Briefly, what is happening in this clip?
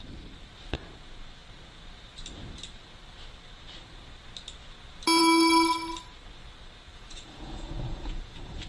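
Scattered computer mouse clicks.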